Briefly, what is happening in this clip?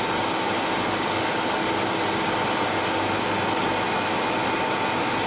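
Grinding wheel on a milling-machine spindle running against the face of an automatic transmission bell housing, flooded with emulsion coolant: a steady whirring grind with a constant high whine.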